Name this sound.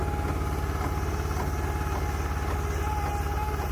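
plaster pump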